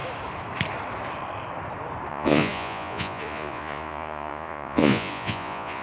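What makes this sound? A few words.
firework barrage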